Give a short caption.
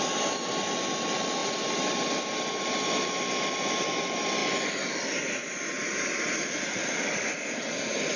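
Wren MW44 model turboshaft turbine running on kerosene: a steady high whine over a rushing exhaust.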